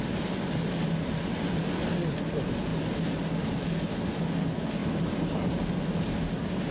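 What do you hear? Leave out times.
Steady driving noise heard inside a car on a wet expressway in heavy rain: tyres hissing on the wet road over a low, even engine and road drone, with rain hitting the windshield.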